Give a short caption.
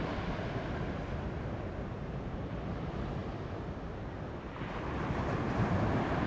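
Small waves breaking and washing up a sandy beach.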